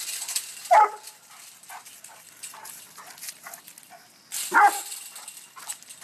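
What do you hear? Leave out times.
Central Asian Shepherd dog (Alabai) barking at a ram through a chain-link fence.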